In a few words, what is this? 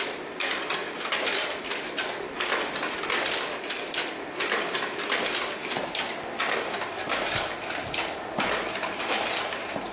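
slide projector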